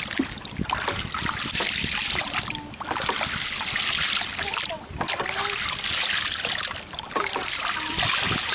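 Oar strokes from a small rowed boat: the blade dips and pulls through the water with splashing that comes in surges about every two seconds, and the sound of water moving in between.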